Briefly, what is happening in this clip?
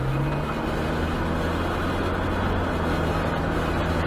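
Car engine accelerating, heard from inside the cabin.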